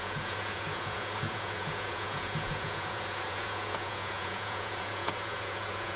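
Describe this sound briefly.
Electric drain-cleaning spiral machine running steadily, its rotating spiral working through a blocked soil pipe.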